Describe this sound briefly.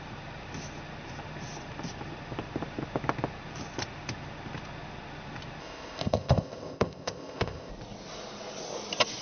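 Clicks and taps on the cabin trim of a Genesis G90.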